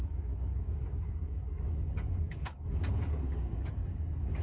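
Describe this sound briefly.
An old Volkswagen's engine heard from inside the cabin. It runs quietly with a few clicks and knocks.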